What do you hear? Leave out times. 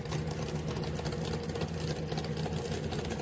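Drag-racing pickup truck engines idling at the starting line.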